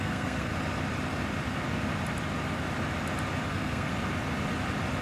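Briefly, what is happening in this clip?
Large truck crane's diesel engine running steadily at a constant speed, a low even drone.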